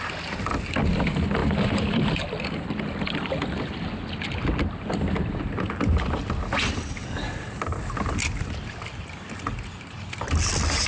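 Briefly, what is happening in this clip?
Wind buffeting the microphone over water lapping at a kayak hull on open sea, with a few scattered clicks and knocks.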